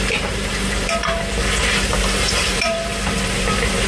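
Plant-based sausages sizzling in a splash of chicken broth and oil in an enameled Dutch oven, stirred with a wooden spatula. The stirring is steady, and the spatula knocks sharply against the pot several times, some knocks leaving a brief ring.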